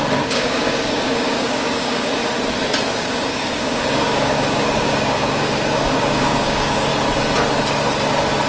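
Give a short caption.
Steady hum of a small motor running.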